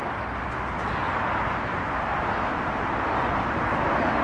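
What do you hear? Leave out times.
Steady rush of passing street traffic, with no distinct hits standing out.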